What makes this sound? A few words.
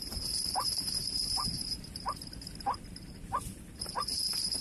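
waterhen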